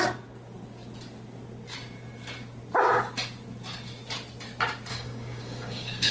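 Blue-and-gold macaw calling close up: two loud, short calls about three seconds apart, then a run of shorter, softer calls near the end.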